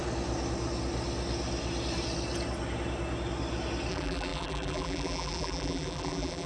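An engine running steadily: a low, even drone with a fast regular pulse and a constant hum.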